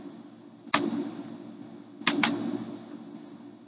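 Computer mouse clicking: one click about a second in, then a quick double click a little past two seconds, over a faint steady hum.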